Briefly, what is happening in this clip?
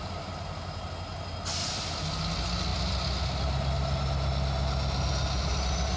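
A freight train's diesel locomotive engines idling with a steady low rumble while the train stands in the yard.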